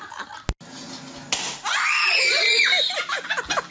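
A person screaming: one loud, high scream lasting about a second and a half, after a sharp click near the start. It is followed by a fast run of short vocal sounds.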